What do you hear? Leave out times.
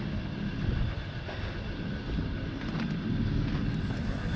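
Metal clanks and knocks of a small trailer's drawbar, jockey wheel and coupling being handled and lowered onto a tow ball, scattered through the stretch over a steady low rumble.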